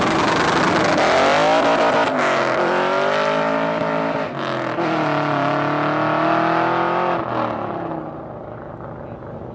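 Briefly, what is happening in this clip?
LS2 V8 in a third-generation Camaro held at steady revs on a two-step launch limiter.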